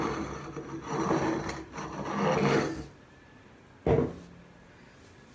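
Handling noise as things are rummaged and moved about: rubbing and scraping in three short spells, then one sharp knock about three and a half seconds in.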